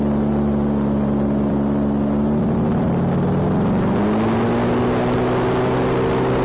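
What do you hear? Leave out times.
RMZ two-stroke engine running hard, driving a propeller on a tethered static thrust test, with a loud steady propeller buzz.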